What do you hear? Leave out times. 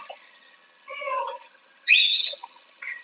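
Young macaques squealing as they wait to be fed.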